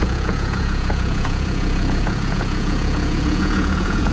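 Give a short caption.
Land Rover Discovery 2 driving on the road, heard from under the rear axle.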